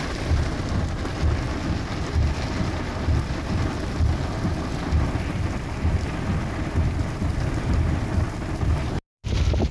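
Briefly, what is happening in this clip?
Heavy rain pouring down on a vehicle, heard from inside the cab: a dense, steady hiss with frequent irregular low thumps.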